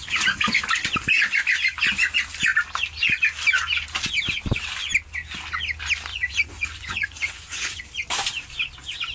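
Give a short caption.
Young chickens squawking and clucking in alarm with wings flapping as they are grabbed by hand in a coop.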